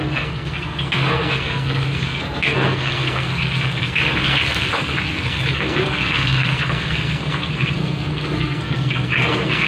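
Hot cooking oil sizzling and crackling in a wok as a wire skimmer scoops out the last fried kremes batter crumbs, with two sharp knocks about two and a half and three and a half seconds in.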